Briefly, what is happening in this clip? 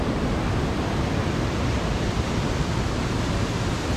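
Powerful waterfall heard from right beside it: a loud, steady rush of falling water.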